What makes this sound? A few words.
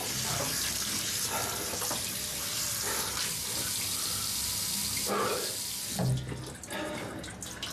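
water tap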